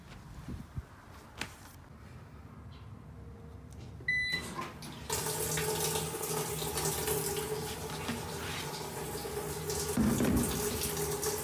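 Speed Queen commercial top-load washer beeping once as its cycle starts, then water rushing into the tub, a steady rush with a low hum under it. About ten seconds in there is one loud knock.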